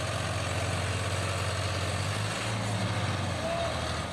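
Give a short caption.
Tractor diesel engine running at a low, steady speed while pulling a heavily loaded trolley.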